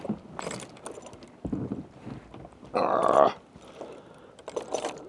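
Steel trap chain and a No. 1 coil-spring trap clinking and rattling as they are handled, in a few separate clinks. A louder burst of noise comes about two and a half seconds in.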